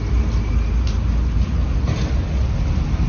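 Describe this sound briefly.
A car driving along a road: a steady low rumble of engine and tyre noise.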